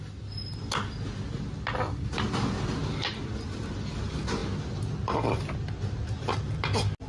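Kitchen knife knocking on a wooden cutting board while cut red onions are chopped and scraped off onto a plate. There is a handful of sharp, irregular knocks about a second apart, the loudest a little past halfway, and the sound cuts off abruptly near the end.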